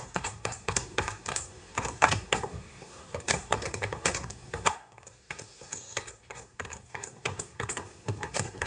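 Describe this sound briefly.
Rapid, irregular clicking and tapping of small hard parts as fingers and a pointed tool work the knobs and fittings of a Tascam M-06ST mixing console.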